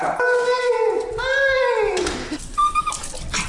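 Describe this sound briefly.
Dogs barking and yipping excitedly.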